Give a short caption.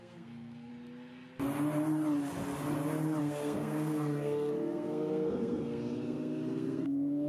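McLaren Sports Series sports car's twin-turbocharged 3.8-litre V8 accelerating hard, its pitch climbing and dropping back several times as with gear changes.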